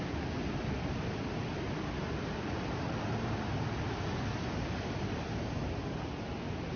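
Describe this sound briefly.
Sea surf breaking steadily onto a cobble beach, a continuous wash of waves, with wind on the microphone.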